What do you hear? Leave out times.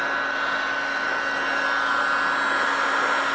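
Electric heat gun running steadily, its fan giving a constant whine over a rushing blow of hot air as it is swept over a plastic bumper cover.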